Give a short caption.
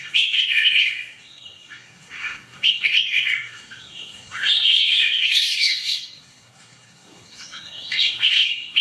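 Red-whiskered bulbuls singing.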